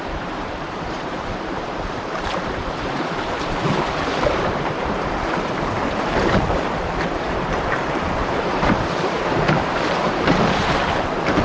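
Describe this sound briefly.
Whitewater rapids rushing and splashing around a canoe's bow as it runs through them, with wind buffeting the microphone.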